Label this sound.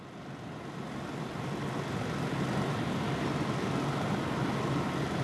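ambient noise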